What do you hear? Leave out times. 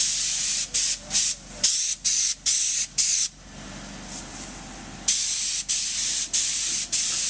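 Spray gun hissing as it sprays Enviro-Dri liquid-applied weather barrier onto wall sheathing.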